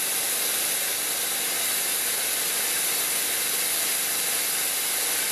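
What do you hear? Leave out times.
CNC-converted Myford Super 7 lathe turning a part: the spinning chuck and the tool cutting make a steady hiss, with a thin steady high tone running through it.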